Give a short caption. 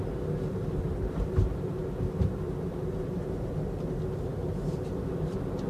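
Steady low road and tyre rumble inside the cabin of a moving electric Tesla Model 3, with no engine sound.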